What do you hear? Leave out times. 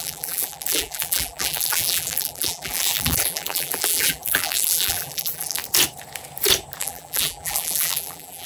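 Glossy slime being squeezed, stretched and pressed by hand, with dense sticky crackling and popping as air pockets burst, broken by a few brief pauses.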